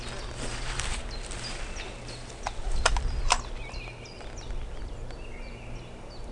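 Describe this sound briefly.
Outdoor woodland ambience.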